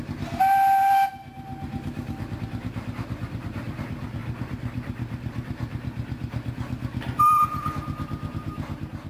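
Narrow-gauge steam locomotive working away with quick, even exhaust beats, about five a second. Its whistle gives a short blast about half a second in and a second, higher-pitched blast near the end that trails off over about a second.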